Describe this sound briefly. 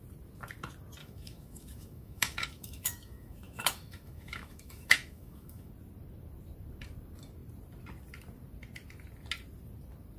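Plastic parts of a TV remote control being handled.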